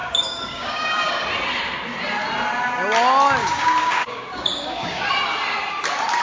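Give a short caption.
Basketball dribbled and bouncing on a hardwood gym floor, with players and spectators calling out, all echoing in a large hall.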